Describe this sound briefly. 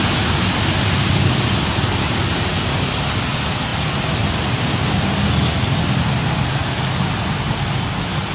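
Steady low rumble with hiss, an even outdoor background noise that does not change, with no clear calls from the monkeys.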